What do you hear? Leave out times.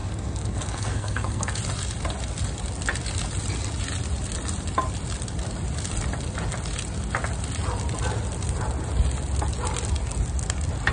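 Sweet potatoes and rice frying with a light sizzle in a frying pan. A spatula scrapes and taps against the pan now and then as they are stirred.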